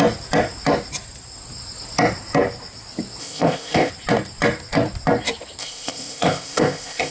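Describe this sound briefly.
Wooden mallet striking a steel chisel into a timber beam to cut a mortise.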